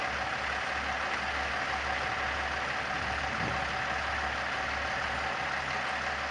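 Crane truck engine running steadily, with a steady high whine over the low hum.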